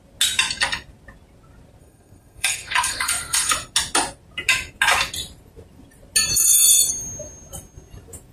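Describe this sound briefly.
Steel wrench working the rear axle nut of a Honda TMX 125 motorcycle: irregular clusters of short metal clinks and scrapes.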